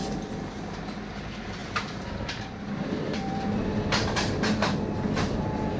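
Convenience-store room noise: a steady low hum, a few faint short tones, and a brief run of clicks and clinks about four seconds in.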